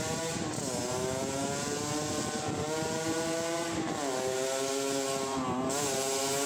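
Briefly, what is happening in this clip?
Motorcycle engine running while being ridden, its note rising and dipping several times as the throttle is opened and eased.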